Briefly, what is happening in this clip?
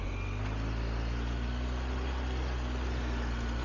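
ATV engine running steadily while riding along a trail.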